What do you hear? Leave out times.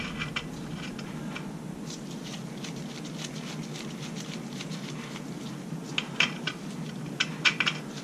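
Scattered light metallic clicks and taps as a gear puller and small engine parts are handled.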